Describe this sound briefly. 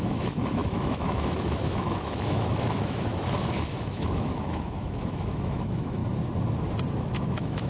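An axe chopping at lake ice.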